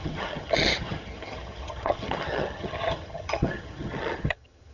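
Indoor movement noises from people shifting about on the floor and handling the camera: soft rustling, a short breathy hiss about half a second in, and a few sharp clicks, dropping almost to nothing just before the end.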